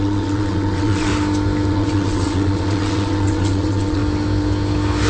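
Steady machine hum at a constant low pitch, with a few faint short rustles on top.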